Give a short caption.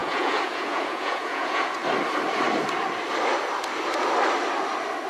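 Boeing 737-800 jet airliner on final approach passing overhead with its CFM56 engines at approach power.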